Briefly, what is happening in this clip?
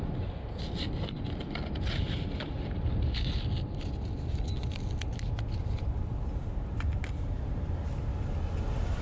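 Wind rumbling on the microphone, with a plastic blister pack and small bulbs handled.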